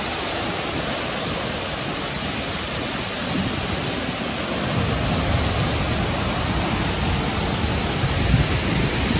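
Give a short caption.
Waterfall rushing in a steady even roar, with low rumbles that come and go.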